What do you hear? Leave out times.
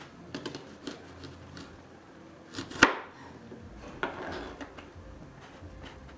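Kitchen knife slicing an onion into rings on a plastic cutting board: irregular knocks of the blade against the board.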